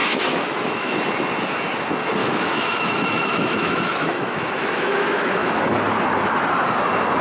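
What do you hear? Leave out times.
Loaded flatcars of a freight train rolling past on jointed track.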